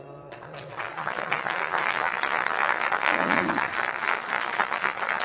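A small audience breaks into applause about half a second in, dense clapping that continues, as the last held notes of the tanpura drone and voice die away. A single voice calls out briefly around the middle.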